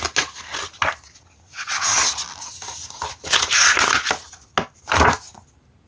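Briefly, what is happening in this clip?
Thin translucent sheets and a book being handled on a cloth-covered surface: crinkly rustling and light knocks that come in five or six short bursts with brief silences between them.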